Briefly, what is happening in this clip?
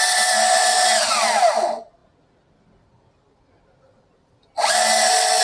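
DeWALT cordless portable band saw with a dual-trigger switch, running at full speed.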